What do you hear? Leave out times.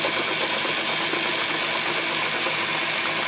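KitchenAid stand mixer's motor running with hot soapy water churning in its steel bowl.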